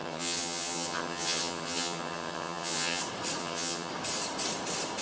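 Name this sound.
spray can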